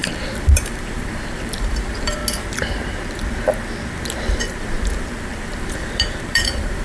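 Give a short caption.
A metal spoon clinking and scraping against a soup bowl while someone eats: several short, scattered clinks.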